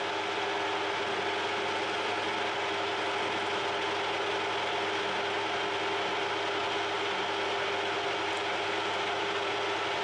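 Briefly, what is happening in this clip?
Metal lathe switched on and running steadily with a mechanical whine.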